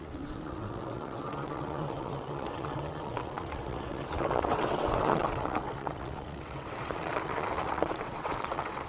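Bicycle tyres rolling: a steady hum on pavement, growing into a louder crunch over a dirt and gravel path about four and a half seconds in, with a few small clicks near the end.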